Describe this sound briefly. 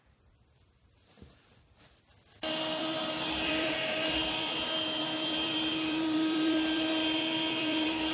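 Stick vacuum cleaner running over carpet, a steady whine with several held tones.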